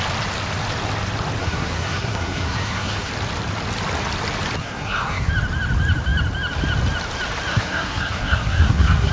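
A steady hiss with a low rumble, like outdoor water ambience. About halfway through, a bird starts calling in a rapid series of short repeated calls, about three or four a second, which carries on to the end.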